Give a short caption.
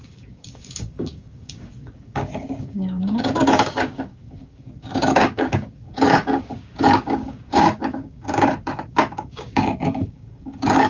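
Dressmaker's shears cutting through fabric.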